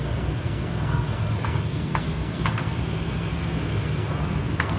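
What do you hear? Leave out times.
A steady low hum runs throughout, with a few sharp clicks and knocks as a durian's spiky husk is pried apart over a stainless steel tray.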